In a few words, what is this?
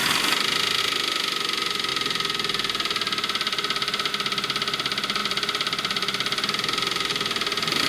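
car engine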